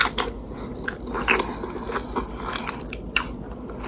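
Biting into and chewing a crunchy tortilla chip loaded with taco meat: a sharp crunch just after the start, then scattered smaller crunches as it is chewed.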